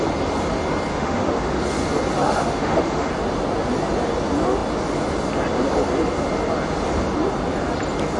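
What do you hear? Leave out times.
Airport apron ambience: steady noise from a parked airliner, with indistinct chatter of people nearby.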